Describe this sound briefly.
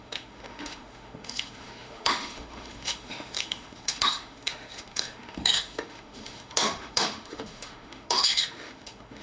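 Metal spoons clinking and scraping against plates in many short, irregular clicks as two people scoop up and eat their food.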